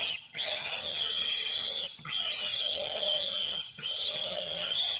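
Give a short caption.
Wild pig squealing in distress as it is seized by a leopard.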